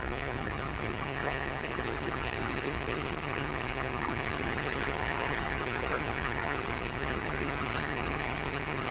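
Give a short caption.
Diesel-engined mobile wood chipper running loudly, its engine holding steady under a constant crackle of branches being fed in and chipped.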